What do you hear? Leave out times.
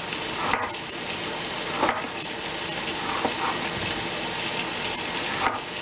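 Chef's knife cutting an English cucumber into strips on a wooden cutting board.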